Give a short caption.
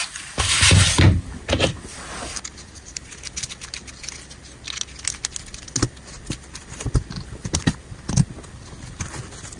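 Handling of a plastic screwdriver-bit case and small tools at a workbench.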